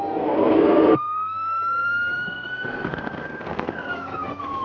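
Police motorcycle's siren in wail mode: one slow rise in pitch over about three seconds, then falling again near the end. Under it a rush of road and wind noise drops off abruptly about a second in.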